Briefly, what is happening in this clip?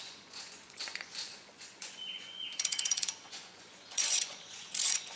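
Hand socket ratchet clicking as a screw is tightened.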